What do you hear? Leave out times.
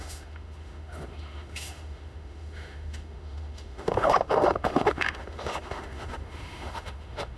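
Hands working behind a plastic intake plenum, struggling to reach and free a hose: scattered clicks, scrapes and small knocks over a steady low hum.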